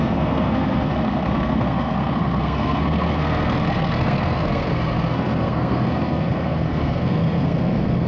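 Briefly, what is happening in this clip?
Cummins ISM 10.8-litre inline-six turbo diesel of a Blue Bird LTC-40 coach bus running steadily.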